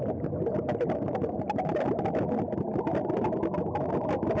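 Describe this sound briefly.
Underwater noise: a continuous rush of air bubbles venting from surface-fed diving helmets, with a dense crackle and a couple of brief louder swells.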